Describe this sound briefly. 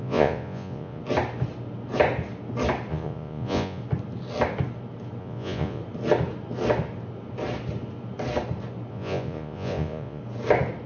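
Kitchen knife chopping a red onion on a plastic cutting board.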